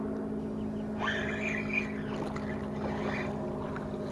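A motor running steadily nearby, a low even drone that holds the same pitch throughout, with a fainter wavering higher sound in the middle.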